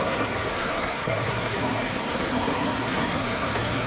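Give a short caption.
Massey Ferguson 385 tractor's diesel engine running steadily while it drives a trailed wheat straw chopper-blower that chops stubble and blows it into a trolley.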